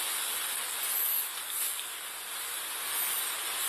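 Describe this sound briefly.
A steady rushing hiss with no voices in it, swelling and easing a little a few times.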